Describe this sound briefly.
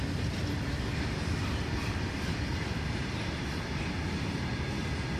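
Freight train of hopper wagons rolling steadily past on the rails: a continuous low wheel-and-rail noise with a few faint clicks.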